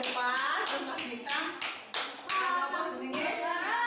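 A run of irregular hand claps from a group of people, loudest over the first two and a half seconds, with young children's voices calling out over them.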